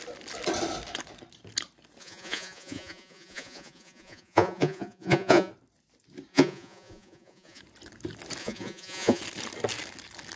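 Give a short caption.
Disposable plastic glove crinkling and rustling as a fried chicken drumstick is handled close to the microphone, with crunching bites and chewing of the crispy coating.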